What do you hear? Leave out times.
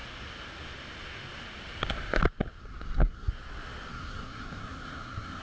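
Steady rush of water in a canyon stream.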